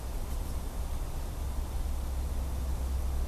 3 minute recording of my back garden recorded on a Yamaha Pocketrak
Dorridge, Solihull, UK, 13 August 2013, 16:00